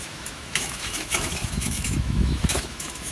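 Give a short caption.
Scattered light metallic clinks and taps from a wire grill rack being handled over a cooking fire, over a low background rumble.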